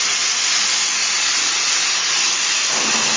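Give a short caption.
A 100 A CNC plasma cutting torch cutting steel plate: a loud, steady hiss of the plasma arc and its air jet.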